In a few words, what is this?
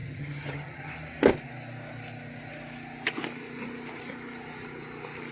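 vehicle engine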